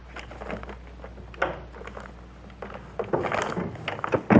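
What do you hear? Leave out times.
Soft, scattered knocks and rustles in a small room as someone comes in: a door opening and footsteps.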